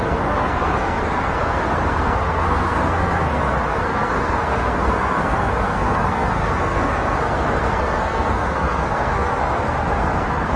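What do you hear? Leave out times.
Steady city road traffic: a continuous roar of cars passing.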